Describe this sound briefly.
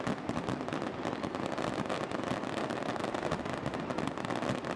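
Aerial fireworks going off continuously, with many shell bursts and crackling overlapping without a pause.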